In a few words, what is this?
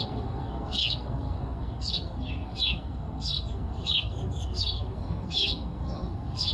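bird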